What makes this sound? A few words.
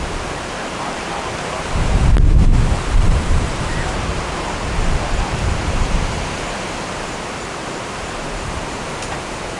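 wind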